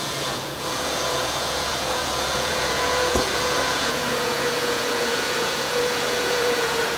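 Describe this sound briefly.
A steady whirr of an electric motor moving air, with a faint hum.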